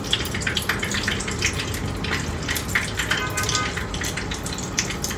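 Hot oil sizzling in a frying pan, with a steady scatter of small crackling pops, as two tuna spring rolls shallow-fry.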